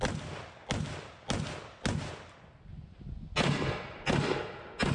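GForce Arms GFZ semi-automatic bullpup 12-gauge shotgun firing: a string of four shots about half a second apart, then after a short pause three more, each shot echoing briefly.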